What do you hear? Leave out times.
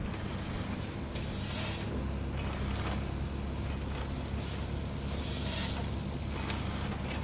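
Komatsu tracked log processor running: steady diesel engine and hydraulic drone, broken by about six short, high-pitched bursts as the harvester head's saw cuts through logs.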